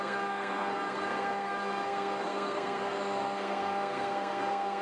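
1325 ATC CNC router spindle routing a raised-panel pattern into a door blank: a steady whine over the continuous hiss of the bit cutting.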